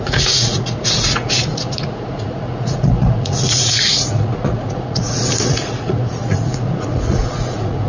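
A square sheet of origami paper being folded in half into a triangle and creased by hand: several short rustling swishes as the hands slide over the paper, the longest about three and a half seconds in, with small taps and a steady low hum underneath.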